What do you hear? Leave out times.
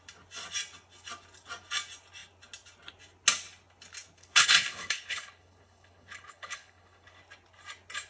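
Stainless steel door handle and small fittings being handled and fitted by hand.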